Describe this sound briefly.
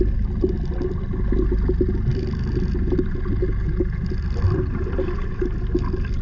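Underwater sound picked up by a submerged camera: a steady muffled rumble of moving water with bubbling and many small clicks and pops.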